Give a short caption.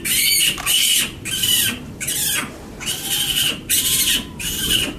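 Japanese macaques in a tight winter huddle calling.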